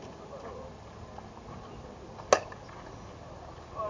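Slowpitch softball bat hitting a pitched ball: a single sharp crack about two and a half seconds in.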